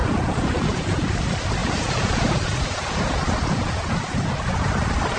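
Small sea waves washing and splashing over shoreline rocks, with wind buffeting the microphone as a steady low rumble.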